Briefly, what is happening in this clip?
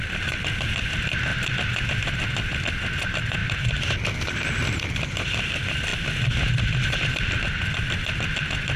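Wind rushing past the camera during canopy flight, with a fast, irregular rattling flutter and a steady whine throughout.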